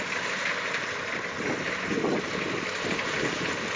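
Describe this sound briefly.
Kubota rice combine harvester's diesel engine running as it cuts and threshes rice, with irregular knocking and rattling from its machinery.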